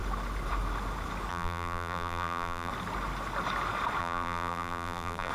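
Shallow stream running steadily over gravel, with a low wind rumble on the microphone and a few faint clicks.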